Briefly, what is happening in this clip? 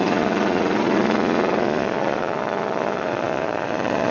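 2006 Vespa LX150 scooter's single-cylinder four-stroke engine idling steadily, its speed shifting slightly a few times.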